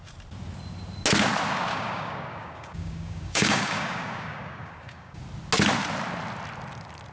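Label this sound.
rifle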